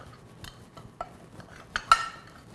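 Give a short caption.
A metal fork stirring flour and spices in a glass baking dish: light scrapes and scattered taps of metal on glass.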